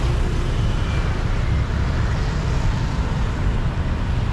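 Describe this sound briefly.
Heavy street traffic of motorbikes and cars passing close by, a continuous engine and tyre noise.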